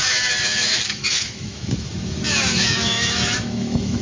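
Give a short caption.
Xenon CDGT360 12-volt cordless grass trimmer with its steel blade.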